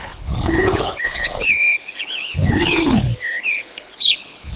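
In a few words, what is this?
brown bear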